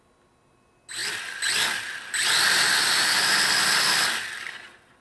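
The four brushed motors and propellers of a Mould King 33041 toy quadcopter spin up in steps about a second in, run steadily at high throttle for about two seconds, then wind down. This is a test run with a freshly replaced motor, which works.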